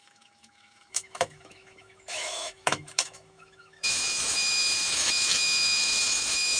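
A few knocks and a short scrape as a wooden blank is handled on the bench; then, about three and a half seconds in, a bandsaw is heard cutting a walnut spoon blank, a loud steady rush of sawing noise with a thin high whine over it.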